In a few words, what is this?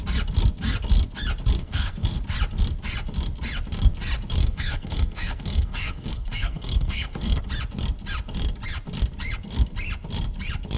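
ratchet wrench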